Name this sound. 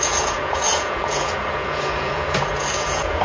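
clay pot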